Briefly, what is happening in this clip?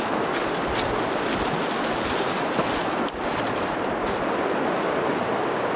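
River rapids rushing steadily.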